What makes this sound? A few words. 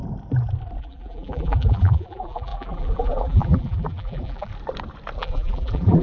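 underwater water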